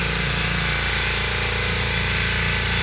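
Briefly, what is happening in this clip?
The 8 hp Lombardini single-cylinder engine of a Valpadana walk-behind tiller runs steadily.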